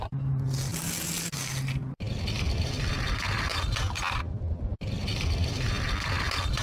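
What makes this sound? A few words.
toy car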